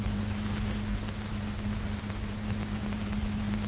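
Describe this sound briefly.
Steady hiss with a constant low hum and nothing else: the background noise of an old film soundtrack.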